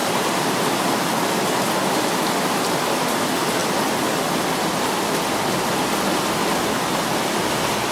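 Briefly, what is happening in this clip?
Steady rain falling: an even, unbroken hiss with no thunder.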